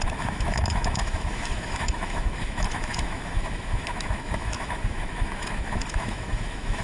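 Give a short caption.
Norco Sasquatch fat bike rolling fast down a dirt trail: wind on the microphone and tyre rumble, with scattered clicks and rattles from the bike over bumps.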